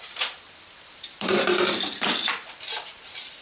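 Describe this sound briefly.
Christmas tree baubles clinking and clattering against one another as they are handled and dropped among other baubles, in about eight separate short bursts with pauses between.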